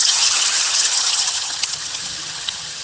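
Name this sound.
frying oil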